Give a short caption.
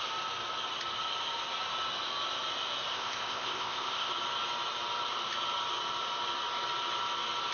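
HO scale double-stack intermodal well cars rolling past on the track: a steady rolling hiss of small metal wheels on rail.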